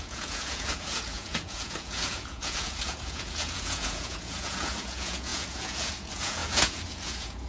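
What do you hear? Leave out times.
Clear plastic bag crinkling and rustling as it is worked off a microscope head by hand.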